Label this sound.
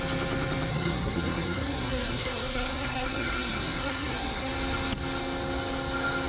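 lathe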